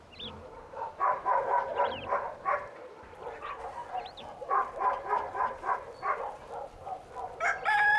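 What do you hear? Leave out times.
Farmyard chickens.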